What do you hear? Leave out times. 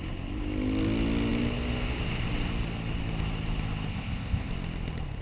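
Off-road motorcycle engine running under the rider, rising in pitch as it revs and accelerates in three surges.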